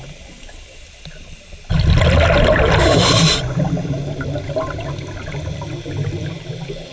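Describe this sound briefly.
Underwater breathing of a scuba diver through a regulator.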